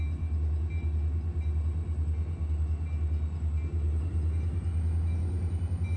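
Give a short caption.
Train passing close by: a loud, steady low rumble with fast rhythmic pulsing.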